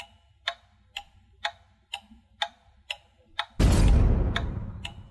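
Clock ticking steadily, about two ticks a second. About four seconds in, a single loud bang cuts in and dies away over about a second and a half while the ticking carries on.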